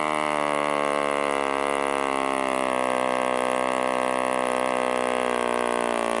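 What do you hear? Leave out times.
1947 HP Series I 3.5 cc spark-ignition model aero engine running flat out, turning a 10x5 wooden propeller with a steady high-pitched buzz.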